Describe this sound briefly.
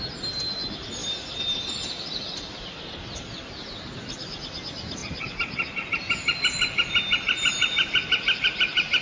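Many birds chirping and calling, with short high chirps and whistled notes repeating throughout.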